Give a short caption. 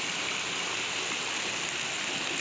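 Rain falling steadily on roofs and a wet street: an even, unbroken hiss.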